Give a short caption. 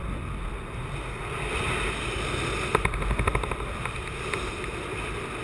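Wind rushing over the microphone of a camera worn by a speed wing pilot, growing steadily louder as he launches and picks up airspeed, with a few short knocks in it.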